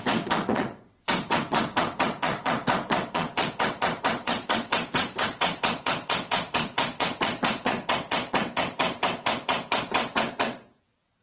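Small ball-pein hammer striking a copper boat nail in the lap of clinker planking: rapid, even blows, about four or five a second, with a brief pause near the start and another near the end.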